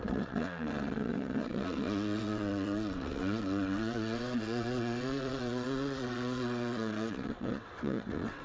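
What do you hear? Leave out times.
KTM off-road motorcycle engine revving hard under load on a steep sand climb, its pitch rising and falling repeatedly with the throttle.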